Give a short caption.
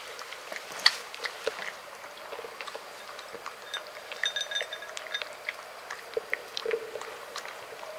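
A cat eating dry kibble from a ceramic dish, crunching it in irregular sharp bites.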